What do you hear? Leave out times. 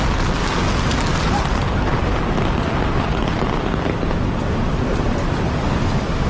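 Steady rain on a wet city street: an even hiss with a low rumble of traffic beneath.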